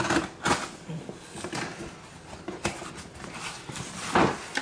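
Cardboard shipping box being handled and opened on a granite countertop: a string of short rustles, scrapes and knocks of cardboard, loudest just after the start and again near the end.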